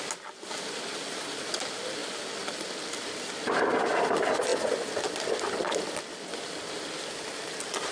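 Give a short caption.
Scattered small clicks and ticks of hands handling thin hookup wire and alligator-clip test leads on a workbench, over a steady hiss.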